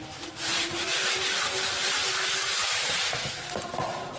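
Hands kneading and gathering dry, crumbly whole-wheat dough in a wooden bowl: a rubbing, scraping sound of dough and flour dragged against the wood in repeated strokes, with a couple of small clicks near the end. The dough is still rough and short of water.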